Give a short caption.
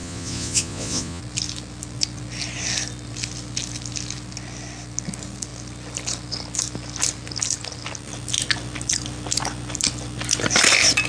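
Close-miked hand-eating: fingers mixing khichdi and dum aloo on a plate, with chewing and soft wet mouth sounds that make many small clicks. A few louder sharp sounds stand out.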